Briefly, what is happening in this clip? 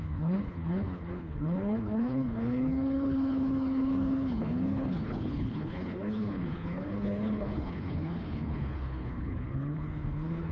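Ski-Doo Summit X 165 Turbo snowmobile's two-stroke turbocharged engine being ridden, revving up and down over and over with quick throttle swoops.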